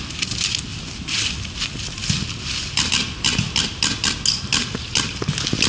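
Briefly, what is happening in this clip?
Paintball markers firing: a few scattered single shots.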